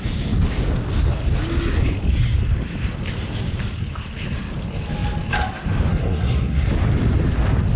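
Mountain bike descending a dirt forest trail at speed: wind buffeting the camera microphone and the tyres rolling over the dirt make a loud, steady low rumble, with one brief sharp sound about halfway through.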